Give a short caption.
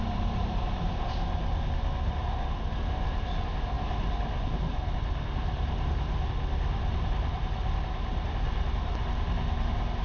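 Inside an SA133 diesel railcar under way: steady low engine drone and running rumble.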